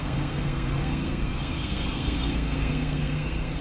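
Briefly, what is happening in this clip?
A motor vehicle engine running close by, its low hum shifting in pitch a little, over a steady hiss of street noise.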